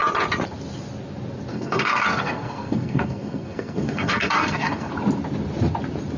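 Handfuls of soaked chickpeas dropped into a large metal cooking pot, pattering and clicking as they land on the meat and beans, three times about two seconds apart.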